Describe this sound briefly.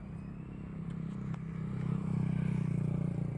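Road traffic with motorcycles passing close by.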